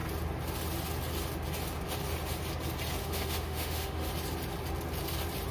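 A steady low machine hum with an even hiss, and a few faint rustles as a plastic-wrapped item is handled.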